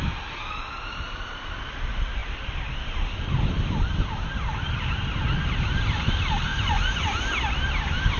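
Emergency vehicle siren sounding in the street. It starts with a slow rising and falling wail, then switches partway through to a fast yelp of about two sweeps a second.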